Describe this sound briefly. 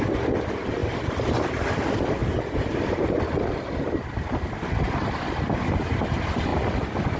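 Wind rushing and buffeting over the microphone of a moving motorcycle, a steady roar with uneven gusts, with the motorcycle's running and road noise underneath.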